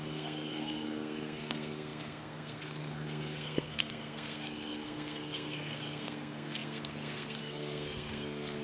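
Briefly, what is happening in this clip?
Outdoor ambience: a steady low hum from some machine.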